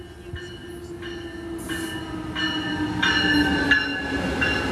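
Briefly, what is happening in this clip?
An Amtrak passenger train led by a Siemens Charger SC-44 diesel-electric locomotive comes past the platform. The locomotive grows louder as it closes in, its engine tone falling in pitch.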